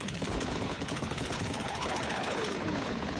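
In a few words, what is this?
gunfire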